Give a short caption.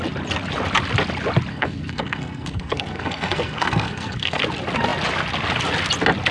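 A fishing net being hauled by hand over the bow of a small wooden outrigger boat, with frequent short knocks and clatter against the hull and water sloshing below, over a steady rush of wind and sea.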